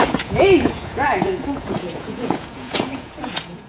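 Footsteps of several people walking on a paved street, a step about every half second, with faint indistinct talk over them in the first second and a half.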